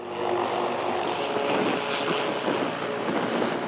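Military helicopters' turbine engines and rotors running steadily on the flight line, a continuous rush with a few held engine tones, fading in at the start.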